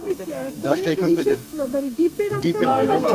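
Speech: a person talking continuously, with no other sound standing out.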